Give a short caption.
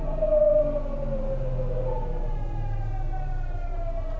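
Tokyu 9000 series train's Hitachi GTO-VVVF inverter whining under braking, several tones falling steadily in pitch as the train slows for the station.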